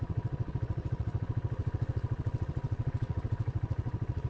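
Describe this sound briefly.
A vehicle's engine running steadily at low speed, heard from on board, with a fast, even throb.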